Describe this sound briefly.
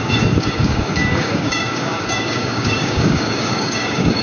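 A Rhaetian Railway Bernina line train rolling slowly, its steel wheels squealing on tight curves, with scattered clacks from the rails.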